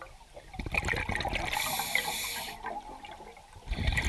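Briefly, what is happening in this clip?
Scuba diver breathing through a regulator underwater: a hiss on each inhalation and a gurgle of bubbles on each exhalation.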